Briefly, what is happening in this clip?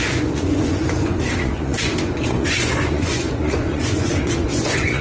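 A Fila Brasileiro puppy tugging and scrabbling at a rope leash on a concrete floor: irregular short scuffles and scrapes.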